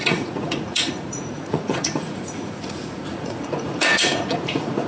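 Steel bolts clinking and tapping against the engine's motor mount and frame as they are pushed through the mount holes. There are a few light taps, then a louder cluster of metallic clinks with a brief ring about three and a half seconds in.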